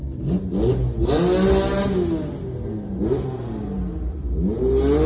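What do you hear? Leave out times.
Lancia Stratos HF Group 4's Ferrari Dino V6, heard from inside the cabin, revving up and dropping back several times in short pulls.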